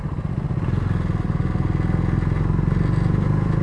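KTM Duke single-cylinder motorcycle engine running steadily at low road speed while riding, with an even, rapid exhaust pulse.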